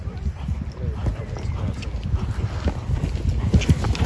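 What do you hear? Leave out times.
Hoofbeats of a ridden horse on a sand arena surface.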